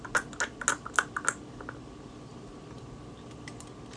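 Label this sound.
mouth clicks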